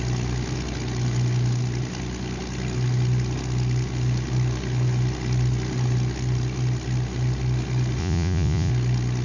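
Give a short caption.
The Avro Lancaster's four Rolls-Royce Merlin V12 piston engines running at idle on the ground, a loud steady low drone that throbs as the engines beat against each other.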